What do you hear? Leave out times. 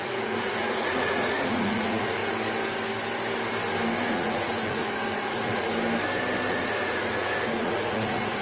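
Shark upright vacuum cleaner running steadily with a high-pitched whine as it is pushed back and forth over a rug.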